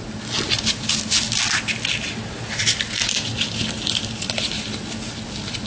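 Crisp deep-fried dough pastry dusted with powdered sugar being snapped and broken apart by hand: a run of light crackles and crunches, loudest about a second and a half and about three seconds in.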